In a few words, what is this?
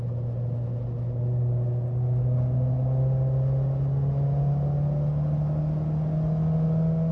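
car engine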